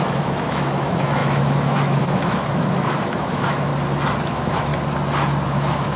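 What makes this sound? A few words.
horse hooves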